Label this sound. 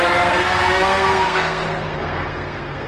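motorcycle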